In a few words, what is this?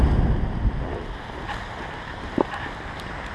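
wind noise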